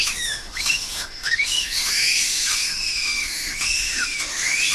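Japanese macaques calling: many short, high-pitched squeaks and arching chirps overlap one another, over a steady high hiss.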